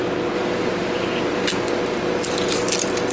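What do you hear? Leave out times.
Steady hum of room noise.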